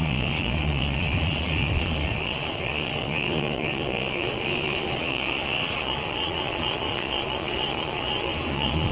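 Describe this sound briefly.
Steady chorus of night insects chirping, with low background noise underneath.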